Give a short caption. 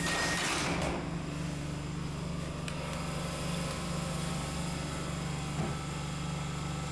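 Older Stockholm metro C6 car heard from inside as it draws into a station and stands.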